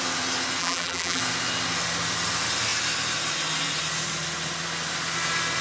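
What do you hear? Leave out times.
Corded circular saw starting up abruptly and running steadily as it cuts along a marked line through a plywood panel, trimming it to size.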